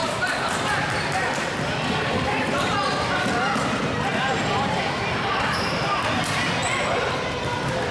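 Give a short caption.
Basketball game on a hardwood gym court: the ball dribbling and sneakers on the floor, under a steady mix of voices from players and onlookers.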